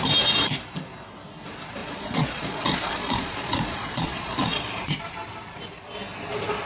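Large steel tailor's shears snipping through woven coat fabric: a run of short crisp snips, about two or three a second, with a brief pause about half a second in and one sharper click about four and a half seconds in.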